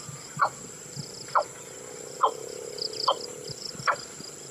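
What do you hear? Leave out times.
Watercock (Gallicrex cinerea) calling.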